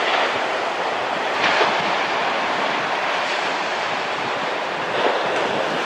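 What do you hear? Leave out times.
Steady wash of small surf waves breaking along a sandy beach, with wind buffeting the microphone.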